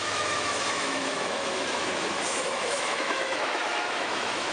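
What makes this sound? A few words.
freight train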